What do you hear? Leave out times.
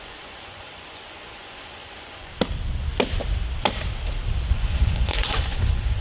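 Large bushcraft chopping knife striking dead wood.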